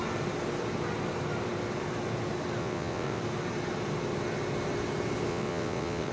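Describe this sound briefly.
Steady hiss and hum of a train-washing plant, its rotating brushes and water spray running as an electric commuter train rolls slowly through, with one constant humming tone.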